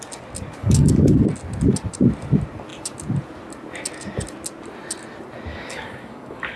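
A burning jar candle's wick crackling, with quick, irregular small clicks and pops, several a second. A few dull low thumps come between about a half and two and a half seconds in.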